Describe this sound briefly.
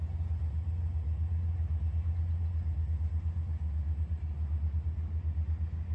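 An engine running steadily with a deep, even pulse.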